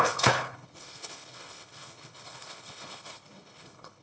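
Two quick kitchen knocks in the first half second, then a faint steady high hiss from a nonstick frying pan as a little olive oil heats in it on the stove.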